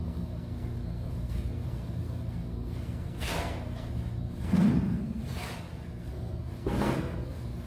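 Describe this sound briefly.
Trowel and shovel scraping through a wet sand-and-cement mortar bed laid for floor tiles.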